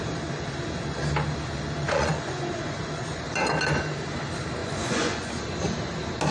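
A few sharp knocks and clinks of a utensil against a metal frying pan holding oil, the middle one a quick cluster and the last the loudest, over a low steady hum.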